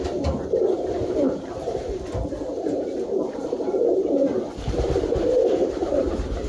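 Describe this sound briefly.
A group of Alföldi-Körösi tumbler pigeons cooing, their calls overlapping almost without a break. A low rumble comes and goes underneath.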